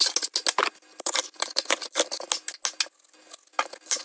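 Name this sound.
kitchen knife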